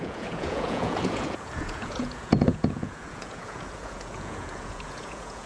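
Steady rush and splash of river water around a kayak on the move, with a couple of short thumps about two and a half seconds in.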